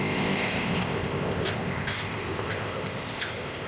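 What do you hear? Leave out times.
Metal spatulas clacking and scraping on a flat steel griddle as meat is chopped and turned.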